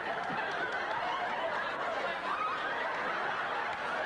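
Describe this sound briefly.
An audience laughing steadily, many voices overlapping without a break.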